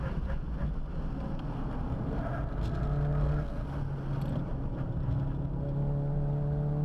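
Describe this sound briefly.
Modified Ford Focus RS's turbocharged 2.3-litre four-cylinder with an aftermarket Borla exhaust, heard from inside the car at track speed.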